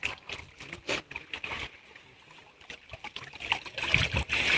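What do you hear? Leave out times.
Shallow pond water splashing and trickling as a seine net is hauled in and gathered by hand.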